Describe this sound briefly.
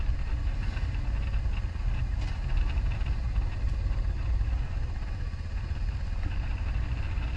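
BMW F650GS Dakar's single-cylinder engine running on the move, under heavy wind rumble on the bike-mounted microphone.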